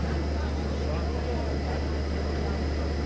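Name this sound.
airplane cabin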